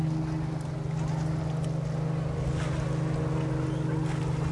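A steady low motor hum drones on without change, with wind buffeting the microphone underneath it. A single sharp click comes near the end.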